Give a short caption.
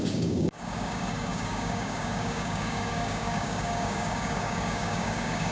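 A self-propelled forage harvester runs steadily as it chops standing maize for silage, with a tractor and trailer running alongside. It makes an even machine drone with a few constant whining tones.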